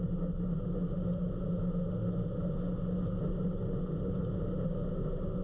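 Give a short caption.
The engines of an Eliminator 31 XO Speedster performance boat run hard at speed, a loud, steady drone, with wind and water rushing past the deck.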